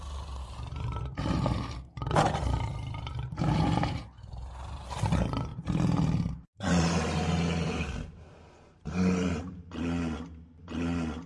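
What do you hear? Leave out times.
A run of animal calls.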